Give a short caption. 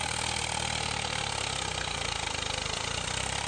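Two diesel tractor engines working hard under heavy load.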